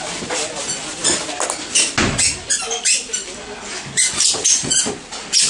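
Polystyrene foam packing blocks being pulled apart and lifted off an air purifier, with its plastic wrapping rustling: irregular scrapes, creaks and crackles, and a thump about two seconds in.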